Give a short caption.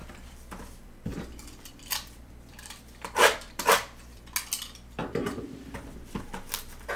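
Plastic wrapping crinkling and tearing, with a cardboard trading-card box and its sealed contents handled by gloved hands.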